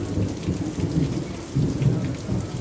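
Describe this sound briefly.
Heavy rain falling steadily.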